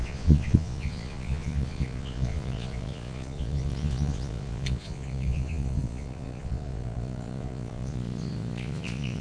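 Yellow-vented bulbuls giving short chirping calls in scattered runs. Underneath is a steady low hum, and there are two low thumps about half a second in.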